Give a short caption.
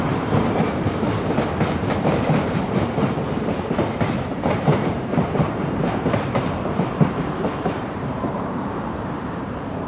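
Freight train container flatcars rolling past, their wheels clicking over the rail joints in a steady clickety-clack.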